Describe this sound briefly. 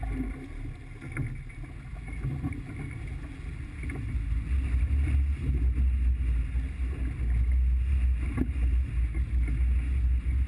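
An engine running under a heavy, uneven low rumble.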